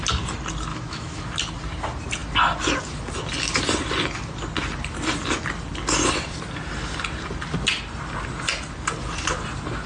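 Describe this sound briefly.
Close-miked wet chewing and biting of spicy intestines: irregular sticky clicks and squelches from the mouth, over a low steady hum.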